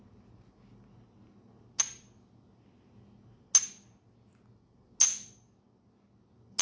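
Five sharp glassy taps a second or two apart, the first faint, each with a brief ring: a crystal wand tapped against a comb held in the hair.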